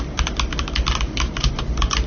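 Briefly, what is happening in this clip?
Fast typing on a HyperX Alloy Origins 60 mechanical keyboard with HyperX Red linear switches and double-shot PBT keycaps.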